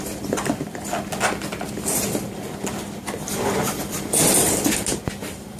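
Cirneco dell'Etna puppies scampering and scuffling on a tiled floor and in a plastic bed: an irregular patter of paws and claws with rustling, and a louder burst of rustling about four and a half seconds in.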